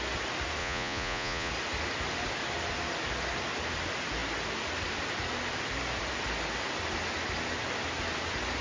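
Water pouring over a concrete dam weir into the pool below, a steady rushing noise with no change.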